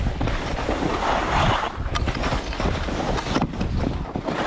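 Skis scraping and carving over packed snow on a fast downhill run, with wind rumbling on the microphone. The scraping swells about a second in.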